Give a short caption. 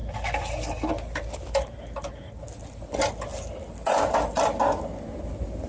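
Footsteps rustling and crunching through dry brush, leaf litter and twigs.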